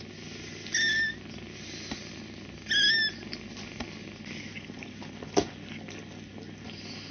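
Five-week-old kittens mewing: two short, high-pitched, wavering mews about two seconds apart, over a low steady purr. A single sharp click comes about two-thirds of the way through.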